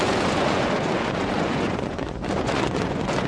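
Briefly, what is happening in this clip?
Steady wind buffeting the microphone on a moving motorbike, mixed with the motorbike's running and road noise.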